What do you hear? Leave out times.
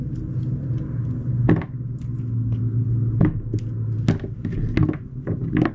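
Craft knife slicing through a block of soft glycerin soap, giving a run of about seven sharp clicks and snaps as the blade cuts through the pieces. A steady low hum runs underneath.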